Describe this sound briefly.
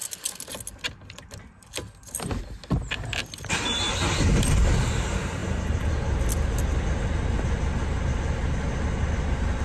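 Keys jangling and clicking in the ignition.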